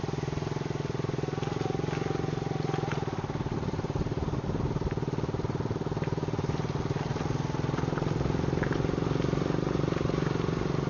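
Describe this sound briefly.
Motorcycle engines running steadily while riding a rough dirt road.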